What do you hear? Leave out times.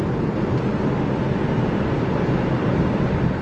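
Cabin noise of a Seres 3 electric SUV driving on a town road: steady tyre and road rumble.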